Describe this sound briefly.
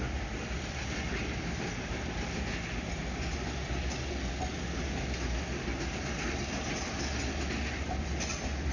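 Train of EMU800 electric multiple-unit cars hauled slowly past by a locomotive, wheels rumbling and clattering over the rails.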